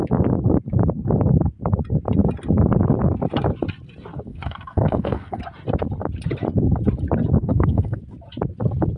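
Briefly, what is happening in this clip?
Water splashing and knocking against a wooden boat as a bamboo eel trap is handled and emptied, with people talking.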